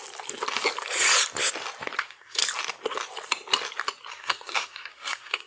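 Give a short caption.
Close-miked eating.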